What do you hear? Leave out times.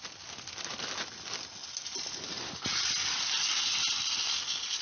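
Sausages sizzling in a frying pan held over an open campfire: a steady hiss with occasional sharp pops.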